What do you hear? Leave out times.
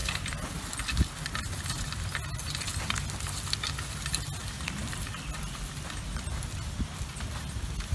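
Hoofbeats of a miniature horse and a man's footsteps crunching on raked gravel, with the scrape of a wooden singletree dragged behind the horse, over a low steady rumble.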